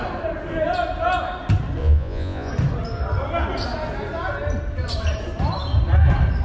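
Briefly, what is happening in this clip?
Gym sound during a volleyball match: players and spectators talking and calling out, with the sharp smacks of the volleyball being hit and bouncing, echoing in a large gymnasium.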